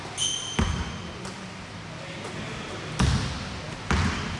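A shoe squeaks on a court floor, then a ball thuds on the court three times, the bounces heavy and low.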